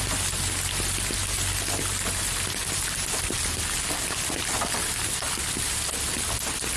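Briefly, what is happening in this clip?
Steady rain falling.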